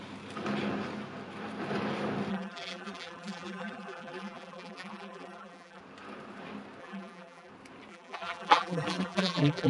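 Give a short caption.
Scissors cutting small shapes out of fabric backed with fusible web, faint snips with soft rustling of the backing paper.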